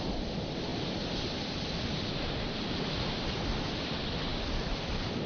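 River whitewater rushing loudly and steadily around a kayak, heard close up, with a rough low rumble underneath. The higher hiss of spray fades out near the end.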